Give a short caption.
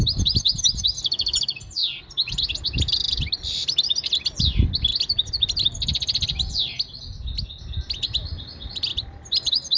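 European goldfinch singing: long runs of fast, high, twittering and tinkling notes broken by short pauses, with a few dull low thumps.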